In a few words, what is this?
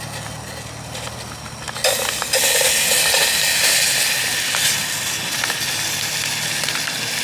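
cooking pot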